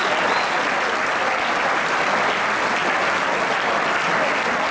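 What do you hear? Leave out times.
A large hall audience applauding, a dense, steady clapping that neither swells nor fades.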